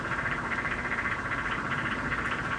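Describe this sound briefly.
Small electric cup-turner motor running, a steady, even buzzing whir as it slowly rotates a ceramic mug.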